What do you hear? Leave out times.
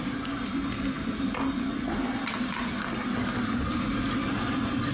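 Water running steadily into a kitchen sink from the tap, with scattered clicks and knocks from the drain-snake cable and drum being handled.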